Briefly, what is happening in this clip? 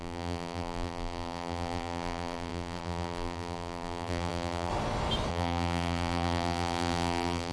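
Motorcycle engine running on the move under a heavy, steady rumble.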